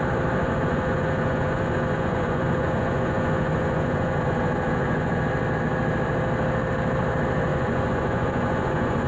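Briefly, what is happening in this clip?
Mobile rice huller running steadily, its single-cylinder diesel engine driving the hulling machinery by belts while paddy is fed through and milled.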